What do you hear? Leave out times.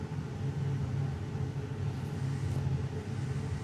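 Steady low hum of a kitchen fan.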